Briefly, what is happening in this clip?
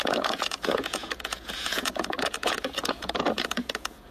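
Handling noise: dense crackling and rustling rubs on a covered microphone.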